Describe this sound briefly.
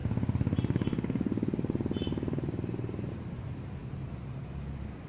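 Road traffic running steadily.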